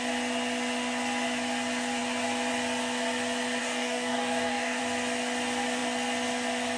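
The electric tilt drive of a BETOX 1307-1 welding turntable running with a steady hum while the heavy table tilts over.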